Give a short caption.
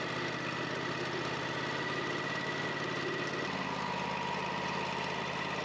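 Wood-Mizer LT40 portable sawmill running steadily.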